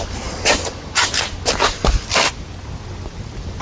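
A quick run of short clicks and scuffs, about eight in the first two and a half seconds, like small handling noises in a workshop.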